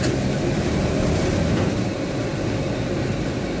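Car running along a wet road, heard inside the cabin: a steady engine hum under tyre noise, with one brief faint click near the start.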